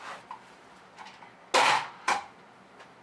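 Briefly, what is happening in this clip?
Steel bar clamps being released from a wooden forming block: a few light clicks.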